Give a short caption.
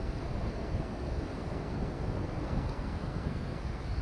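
Small surf breaking and washing up the sand, a steady rushing, with wind buffeting the microphone.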